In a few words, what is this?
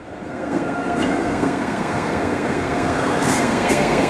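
train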